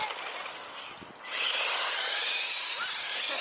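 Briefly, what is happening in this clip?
Traxxas E-Revo electric RC monster truck driving on a gravel path.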